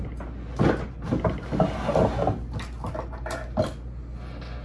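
Tools and objects being handled on a wooden desktop: a few sharp knocks and clatters, with smaller clicks and rustles in between, as scissors are picked up to cut a paracord lanyard.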